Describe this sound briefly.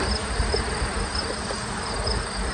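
Honeybees buzzing around an open hive.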